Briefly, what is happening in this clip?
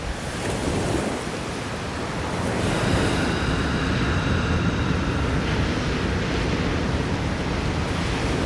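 Ocean surf: waves breaking and washing in, a steady deep rushing with wind.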